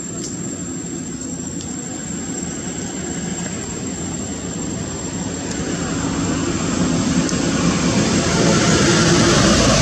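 Steady engine-like rushing noise of a passing motor, swelling steadily louder over the second half.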